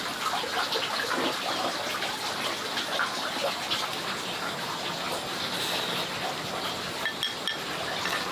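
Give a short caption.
Steady rushing of running water, with a few light clicks and knocks scattered through it.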